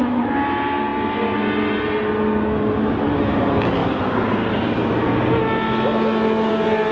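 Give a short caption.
Historic Can-Am/Interseries sports racing cars' engines at racing speed, several engine notes heard at once.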